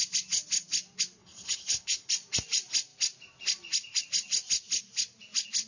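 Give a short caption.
Caged kapas tembak bulbul singing hard.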